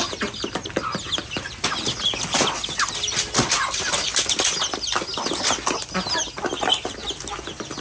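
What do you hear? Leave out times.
A mixed flock of chickens, chicks and ducklings feeding: a dense run of rapid pecking and bill-clicking at the feed, with a few short peeps and soft clucks now and then.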